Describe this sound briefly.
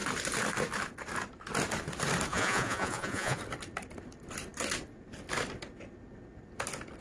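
Crinkly plastic snack packet being handled and torn open, a dense crackling rustle made of many small clicks, with two short pauses.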